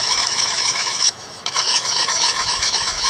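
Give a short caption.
A rock used as a sanding block rubbed quickly back and forth over a carved cedar spatula, a dry scraping rasp that smooths the wood.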